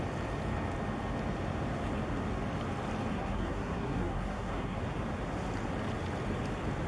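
Steady low rumble and rushing noise of an Evergreen C-type container ship passing close under way, mixed with wind on the microphone.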